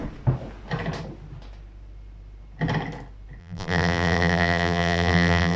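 Small twin-cylinder Stirling hot-air engine, heated by oil-fuelled wick burners, starting up after a few light knocks: about four seconds in it catches and runs with a fast, steady mechanical clatter.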